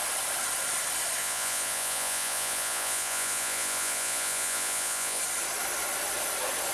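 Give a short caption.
Dry ice blasting gun firing continuously at a car's undercarriage: a steady, loud hiss of compressed air carrying dry ice pellets against the metal.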